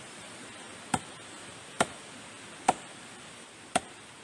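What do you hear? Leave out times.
Machete blows chopping into a green bamboo culm.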